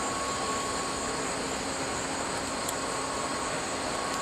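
Steady hum and hiss of a large museum hangar's air handling, with a faint steady tone running through it.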